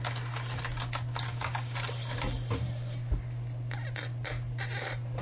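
Computer keyboard being typed on: a quick run of key clicks for the first couple of seconds, then a few scattered, louder clicks near the end, over a steady low hum.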